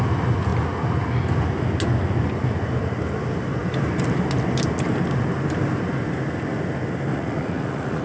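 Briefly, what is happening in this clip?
Compressed air blasting out of a railway wagon's air-brake pipe through an opened angle cock.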